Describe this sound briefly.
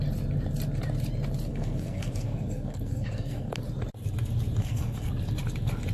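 A pug licking and lapping frozen yogurt from a squeeze tube: many quick wet tongue smacks and clicks over a steady low hum.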